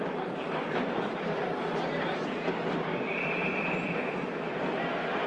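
Stadium crowd at a rugby match, a steady hubbub of many voices.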